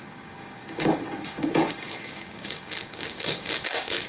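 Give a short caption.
Plastic Rubik's cube being picked up and twisted by small hands.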